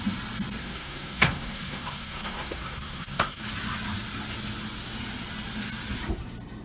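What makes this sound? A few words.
water tap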